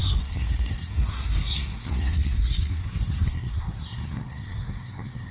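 Wind buffeting the microphone in a low, gusty rumble. Over it a bird repeats a short arched chirp several times, a second or so apart, against a steady high drone of insects.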